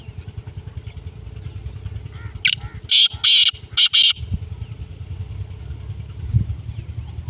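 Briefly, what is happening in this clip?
Black francolin calling.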